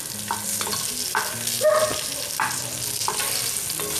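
Bacon cubes sizzling as they fry in the fat of a metal pressure cooker pot, with a spoon knocking and scraping against the pot in irregular clicks as they are stirred.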